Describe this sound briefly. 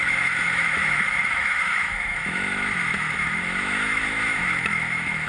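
Yamaha WR450F single-cylinder four-stroke enduro engine with an Akrapovič exhaust, ridden hard: the revs repeatedly climb and fall through the gears.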